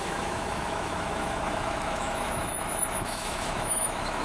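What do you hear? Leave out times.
Large diesel buses driving past close by, their engines running over steady road noise.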